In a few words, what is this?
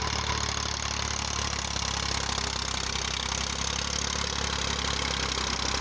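tractor engine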